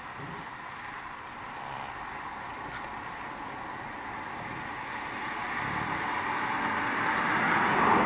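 Road traffic: a vehicle's tyre and road noise, a steady hiss that grows steadily louder over the last few seconds as it approaches.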